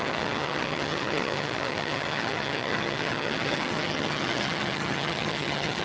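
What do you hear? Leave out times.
Freight cars of a passing Conrail train rolling by: steady wheel-on-rail noise that holds at an even level throughout.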